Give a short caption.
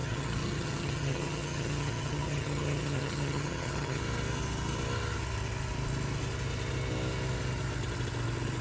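Dirt bike engine running steadily at a low, even speed while being ridden, heard from on the bike, with another dirt bike running just ahead.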